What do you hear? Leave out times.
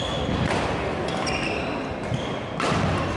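Badminton rally.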